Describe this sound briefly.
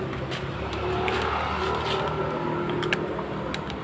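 Steady motor-vehicle and traffic noise, with a few sharp clicks as a small cardboard parts box is handled and opened.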